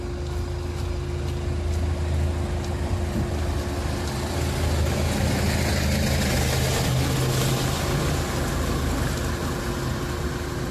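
A motor vehicle passing by: engine and road noise build up, peak about five and a half to six and a half seconds in, then fade, over a steady low engine hum.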